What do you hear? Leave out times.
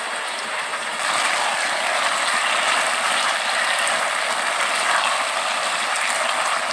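Beef and pickled green mustard sizzling in a wok as a spatula stirs them, a steady hiss.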